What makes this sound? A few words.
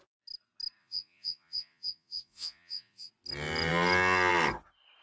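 cow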